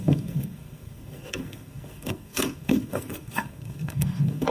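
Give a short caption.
Scattered sharp clicks and taps of a plastic crochet hook and rubber bands against the plastic pegs of a rainbow loom as bands are hooked off a crowded peg.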